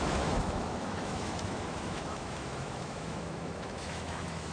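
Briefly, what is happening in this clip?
Car driving along a town street: steady road and tyre rush with a low, even hum.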